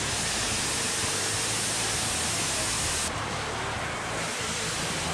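Twin jet engines of a Boeing F/A-18E/F Super Hornet running at high power on a carrier deck: a loud, steady rushing roar. Its hiss drops suddenly about three seconds in, while the roar carries on.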